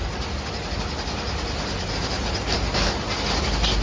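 Coloured pencil scratching faintly on drawing paper in shading strokes, with a few short, sharper strokes in the second half.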